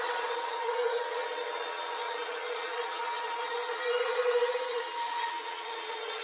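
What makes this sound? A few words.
router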